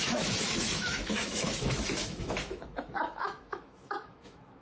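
A person sneezes loudly, followed by laughter that ends in a few short bursts about three seconds in.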